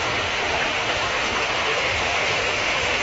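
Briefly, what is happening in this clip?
Shallow creek water running over a flat rock slab, a faint steady babble.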